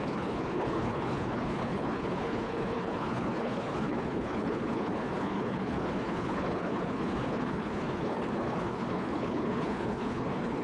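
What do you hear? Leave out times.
Steady hum and hiss of a Taiwan High Speed Rail 700T train standing at an enclosed station platform, holding one even level throughout.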